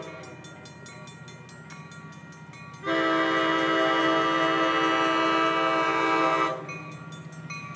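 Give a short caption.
Commuter train locomotive horn sounding the long, long, short, long grade-crossing signal.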